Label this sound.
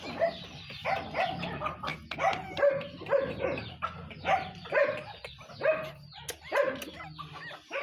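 puppy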